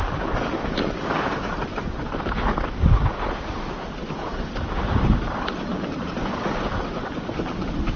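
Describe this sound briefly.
Skis scraping and hissing over packed groomed snow through a series of turns.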